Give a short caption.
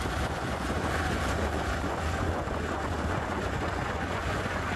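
Motorcycle riding at speed: loud, steady wind rush and rumble on the rider's microphone, with the engine and road noise running underneath.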